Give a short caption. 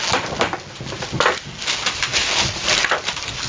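Irregular metal clinks and knocks with stretches of scraping as a 4L80E transmission case is tipped and turned over on a workbench.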